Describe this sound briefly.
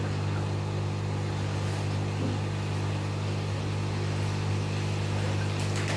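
Aquarium pump running with a steady low electrical hum.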